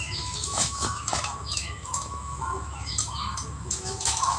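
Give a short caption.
Footsteps crunching through dry leaf litter, a scatter of irregular crackles, with faint short bird calls here and there.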